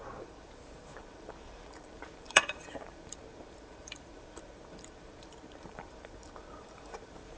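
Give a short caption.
Close-miked chewing of a forkful of poutine (fries, gravy and melted mozzarella).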